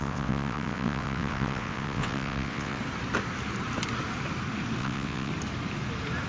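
Steady rumble of road traffic from a nearby street, with a few faint clicks about two to four seconds in.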